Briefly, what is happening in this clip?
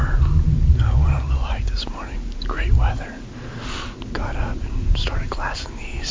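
Wind buffeting the microphone in uneven low gusts, under a man speaking quietly, close to a whisper.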